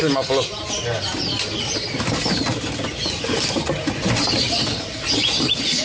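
Many caged birds calling together: short high chirps and whistles over a low, repeated dove-like cooing, with several sudden flutters of wings against the cages. A man's voice is heard briefly at the start.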